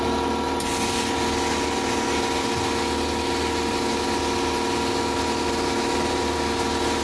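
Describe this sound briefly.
Vapor blasting: the steady hiss of a compressed-air and water-slurry jet from a 3D-printed blast gun with a ceramic nozzle, working over a part inside a stainless blast cabinet, with a steady machine hum underneath.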